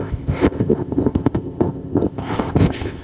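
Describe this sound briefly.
Handling noises as a plastic HVAC recirculation-door actuator is fitted back into place and screwed down.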